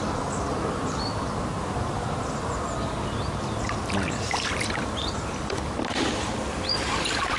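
Water lapping and trickling against a wet mat as a mirror carp is released into a lake. From about halfway come a series of small splashes and sloshes as the fish slips into the water and swims off.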